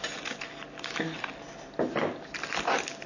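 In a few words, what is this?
candy wrapper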